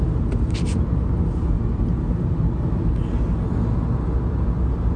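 Car driving along, heard from inside the cabin: a steady low rumble of road and engine noise, with a couple of brief faint ticks just under a second in.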